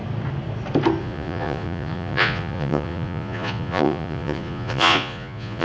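Thin clear plastic jug crackling and clicking as it is gripped and turned and a heated screwdriver tip is pressed into its wall. About six sharp, irregular clicks over a steady low hum, the loudest two near the end.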